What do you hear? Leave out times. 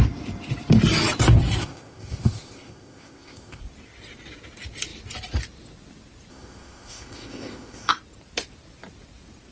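Plastic parts of a cordless sander being handled and fitted together by hand.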